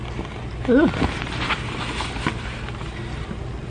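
Light rustling and scratching of fabric handled close to the microphone as a finger rubs over embroidered stitching, with one sharp click about halfway through, over a low steady hum.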